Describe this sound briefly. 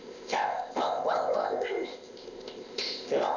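A dog barking and yipping in three bouts of wavering, whining pitch.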